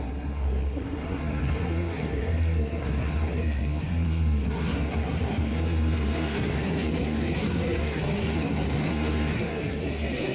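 Cologne Stadtbahn B-type light-rail car passing close by on curved track: a steady low rumble of the wheels and running gear with a held motor hum.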